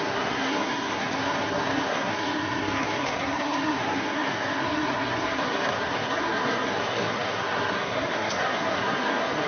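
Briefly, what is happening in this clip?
JCB tractor powering an FAE mulcher/tiller rotor as it works soil and shreds woody debris: a loud, steady engine and rotor hum over a dense grinding noise.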